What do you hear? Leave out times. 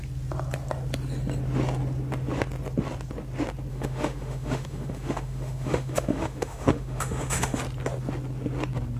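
Close-up crunching of crumbly purple coloured ice being bitten and chewed: dense, irregular crisp crunches.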